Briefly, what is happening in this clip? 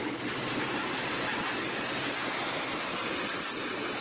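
Freight train passing close by: the low, steady engine hum of its diesel locomotives.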